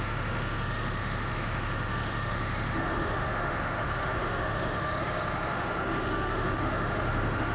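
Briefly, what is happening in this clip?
1964 Massey Ferguson 35X tractor's three-cylinder Perkins diesel engine idling steadily, running on its freshly rebuilt fuel lift pump.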